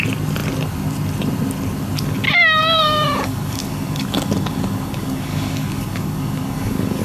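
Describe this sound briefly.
Long-haired calico cat purring steadily.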